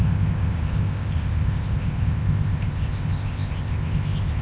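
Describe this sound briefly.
Outdoor ambience: a steady low rumble, with faint, scattered bird chirps above it.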